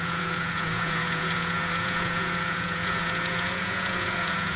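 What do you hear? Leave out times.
Snowmobile engine running at a steady trail-cruising speed, a nearly constant tone that rises and falls slightly, with a few brief knocks along the way.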